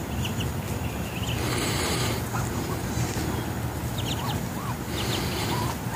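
Ducklings peeping faintly: scattered short, high chirps, a few more of them in the second half.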